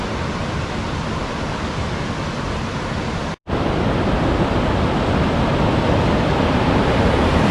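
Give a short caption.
River water pouring over a concrete weir: a steady, even rush of falling water.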